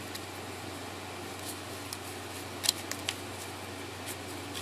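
Room tone with a steady low hum and a few small clicks, the sharpest about three seconds in.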